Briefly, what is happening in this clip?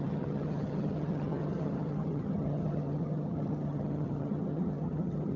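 Electric tourist train of Postojna Cave running on its rails through the cave: a steady low rumble of the moving passenger cars.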